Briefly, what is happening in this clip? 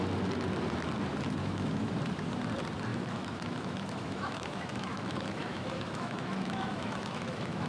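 City street ambience in steady rain: a constant hiss and patter of rain, with indistinct voices of passers-by talking.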